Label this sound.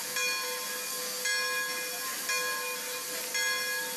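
steam locomotive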